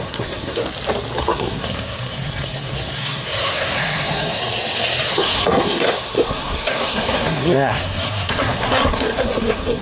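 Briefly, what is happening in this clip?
A meat stew sizzling in an aluminium pot over a wood fire.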